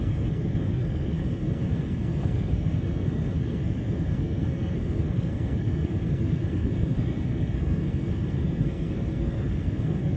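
Steady cabin noise of an Airbus A321neo climbing out: the low, even rumble of its Pratt & Whitney PW1100G geared turbofans and rushing air, heard from inside the cabin, with faint steady tones above it.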